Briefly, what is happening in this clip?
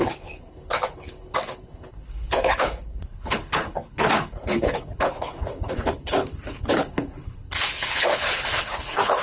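Household objects being handled: a run of separate clicks, knocks and clatters.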